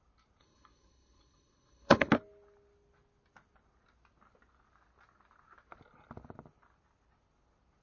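Well MB4410A bolt-action spring airsoft sniper rifle firing, with the BB striking within a fraction of a second: three sharp cracks close together about two seconds in, leaving a brief ringing tone. A short rattling scuffle follows about five and a half to six and a half seconds in.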